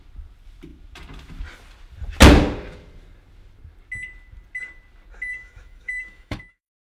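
Over-the-range microwave door slammed shut with one loud bang, then its keypad beeping four times about two-thirds of a second apart as the cook time is keyed in, ending with a short fifth beep and a click.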